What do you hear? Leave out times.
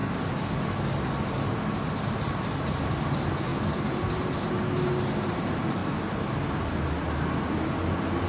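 Steady room tone of a large hall: an even hiss with a low hum and a faint steady tone, unchanging throughout.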